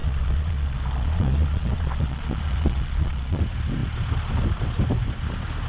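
Four-wheel-drive ute driving along a gravel track, heard from outside the vehicle: a steady low rumble of engine and tyres, with irregular wind buffeting.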